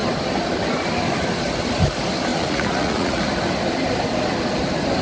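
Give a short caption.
Steady rushing noise of a river's flowing water.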